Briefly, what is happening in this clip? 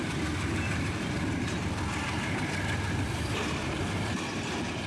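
Diesel freight locomotive sounding its multi-tone air horn.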